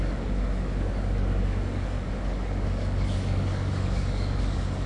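Steady low engine drone, its deepest rumble easing a little near the end.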